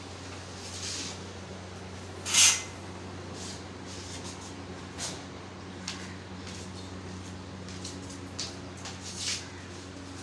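Brief swishes of clothing and movement as a person moves about a small room, the loudest about two and a half seconds in, over a steady low hum.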